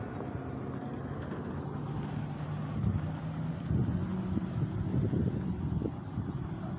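Diesel engine of a heavily stone-loaded Mercedes truck running steadily at low speed close by, a low hum that turns rougher and more uneven from about two and a half seconds in.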